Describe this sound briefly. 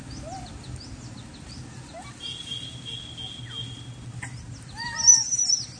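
Macaques calling.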